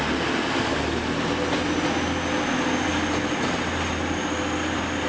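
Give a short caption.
Class 185 diesel multiple unit pulling away along the platform.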